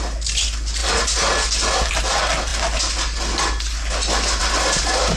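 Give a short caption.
Carving knife sawing back and forth through a roasted pork leg, making a run of irregular rasping cutting strokes against the cutting board.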